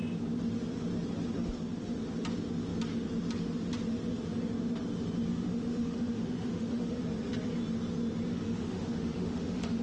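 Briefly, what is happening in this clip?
Steady low roar from the gas burner under a large iron kadai of frying potato chips, with oil sizzling and a few sharp metal clinks of a slotted ladle against the pan.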